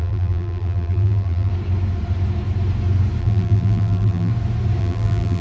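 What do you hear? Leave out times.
Diesel locomotives rumbling steadily, growing louder as the train draws closer.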